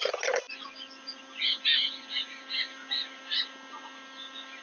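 Several quick strokes of a kitchen knife slitting green chillies against a wooden chopping board in the first half-second. After that only a faint steady hum with a few soft high chirps.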